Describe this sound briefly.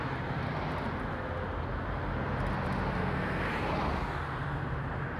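Diesel locomotive engine running with a steady low drone.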